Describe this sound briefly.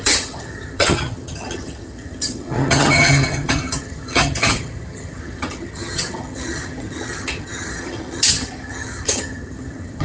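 Kitchen work: water running and pouring, with sharp clicks and knocks of pots and utensils, over a steady low hum.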